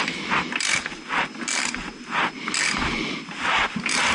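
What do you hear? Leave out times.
Hand socket ratchet clicking through about a dozen quick strokes, tightening a freshly fitted engine block heater into a tractor's engine block.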